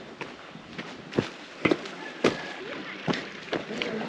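Footsteps of people walking on a path, fairly faint, about two steps a second.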